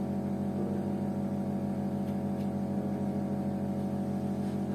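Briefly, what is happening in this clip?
Electrical hum from a facial treatment machine, a steady chord of several tones.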